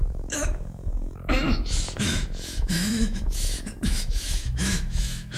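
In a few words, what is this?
breathing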